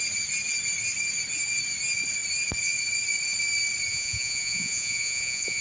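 Steady, high-pitched drone of an insect chorus, holding one pitch without a break. A single sharp click comes a little before the middle.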